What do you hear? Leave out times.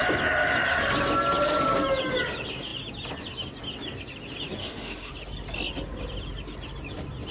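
A brood of two-week-old KUB chicks peeping and chirping in their brooder.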